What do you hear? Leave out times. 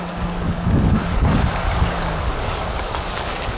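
Footsteps swishing and crunching through dense marsh grass and brush.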